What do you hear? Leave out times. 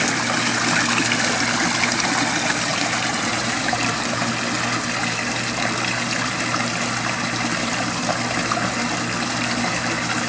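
Backyard pond waterfall.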